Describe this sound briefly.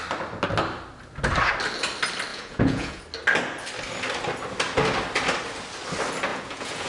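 Keys jangling and clicking in a front-door lock.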